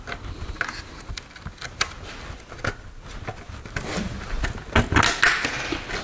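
Light clicks and taps of a licence plate being handled and pressed into its holder, with a few sharper, louder clicks about four and a half seconds in.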